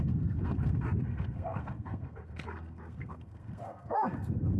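Dogs playing rough: panting and scuffling, fading off midway, then a single short, loud bark about four seconds in.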